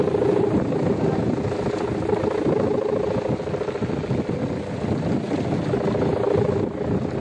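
Kite hummer (sendaren), the taut humming bow on a flying kite, buzzing in the wind: a low, throbbing drone that swells and fades as the wind gusts.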